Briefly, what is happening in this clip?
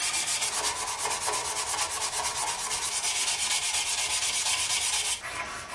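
Green abrasive pad scrubbed rapidly back and forth over a brass camping-stove base, a dry scratchy rubbing.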